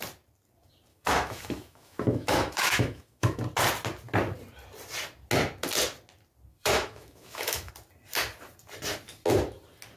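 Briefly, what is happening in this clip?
Hatchet chopping thick bark off a poplar log: irregular strikes of the blade into the wood, some in quick runs of several blows.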